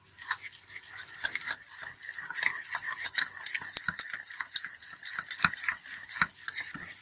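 Wire whisk beating a thick flour batter in a stainless steel bowl: a quick, irregular run of clicks and scrapes as the wires strike the sides of the bowl.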